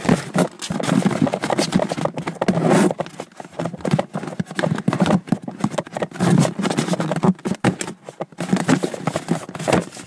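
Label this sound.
handling noise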